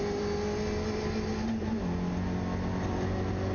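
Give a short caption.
MG Midget race car's four-cylinder engine, heard from inside the cockpit, pulling hard through the gears.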